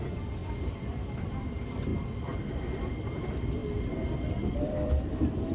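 Commuter electric train's IGBT-VVVF traction inverter and motors whining over the rumble of wheels on rail. Two steady high tones cut off about four and a half seconds in, and a lower whine rises in pitch near the end.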